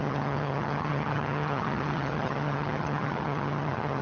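Steady road traffic noise with a constant low hum.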